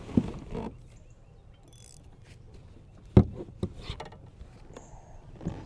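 Gear being handled on a fishing boat's deck: a few knocks and clunks, the loudest about three seconds in, with light rustling between them.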